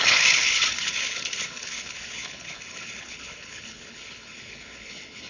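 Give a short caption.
Battery-powered Thomas & Friends TrackMaster toy train running along its plastic track, its small motor and gears whirring.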